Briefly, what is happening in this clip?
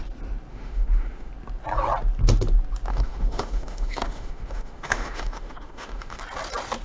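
Gloved hands opening a sealed trading-card hobby box and unwrapping a plastic-wrapped pack from inside it: cellophane crinkling and tearing, with cardboard rustling and light clicks and taps in short irregular bursts.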